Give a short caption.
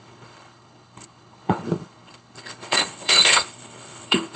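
Irregular clinks and rattles of a cut-open aluminium receiver-dryer tube being handled, its loose desiccant beads shifting and spilling against metal.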